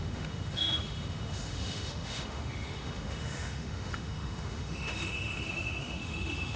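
Outdoor ambience of distant road traffic: a steady low rumble, with a few short high-pitched chirps and one held high tone lasting about two seconds near the end.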